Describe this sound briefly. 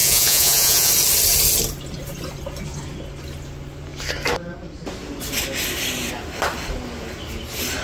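Kitchen tap running full into a stainless steel sink, washing coffee grounds toward the drain.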